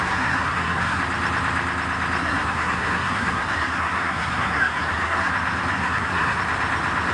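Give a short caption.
1979 P&H 430 ATC truck crane's chassis engine running steadily, driving the hydraulic outriggers through its power steering circuit.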